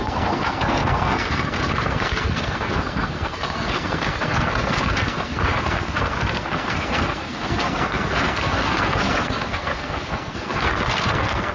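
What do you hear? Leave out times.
Passenger train running, heard from inside a carriage by the window: a steady rumble of wheels on the rails with continual clicking over the rail joints, swelling and easing in loudness.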